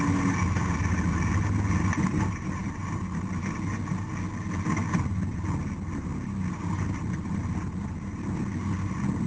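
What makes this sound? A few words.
ATV engine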